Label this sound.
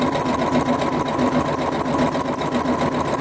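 sewing machine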